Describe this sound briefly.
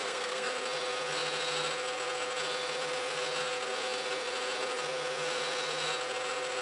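Bridgeport milling machine spindle running with a 1/4-inch end mill nibbling a slot into a thin-walled threaded steel tube, a steady hum.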